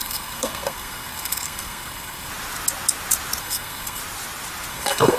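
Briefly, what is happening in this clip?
Sweet potato being peeled by hand: sparse small clicks and scrapes.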